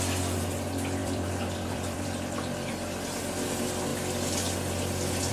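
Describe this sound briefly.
1961 Electrolux Dishmaid tabletop dishwasher running its wash cycle. Its small motor hums steadily while the pumps spray hot water over the dishes, and the splashing changes in strength a few times.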